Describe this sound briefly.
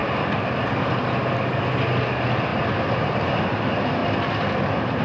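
Supermarket background noise.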